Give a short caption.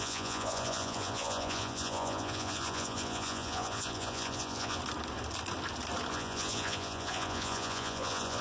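A group of mice nibbling food and scrabbling on a tiled floor: a faint, continuous patter of tiny clicks and crunches.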